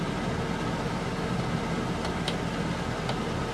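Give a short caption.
Beef fat simmering in water in a wok, under a steady whirring hum from the stove or kitchen fan.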